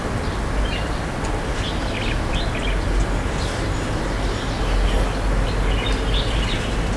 Arset Aouzal Rd, Marrakesh, Morocco - Riad Helen
Et les oiseaux, et les voitures, de la terrasse.
12 March 2018, 10:09